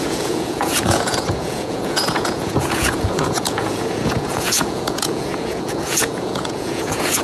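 Trading cards being flipped through one at a time: faint soft flicks and slides of card stock as each card is moved to the back of the stack, coming roughly once a second.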